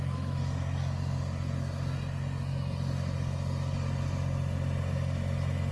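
Yanmar compact diesel tractor running steadily with its mid-mount mower deck cutting grass, a low even engine drone that grows slightly louder as the tractor comes closer.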